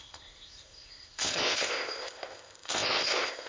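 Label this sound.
rifle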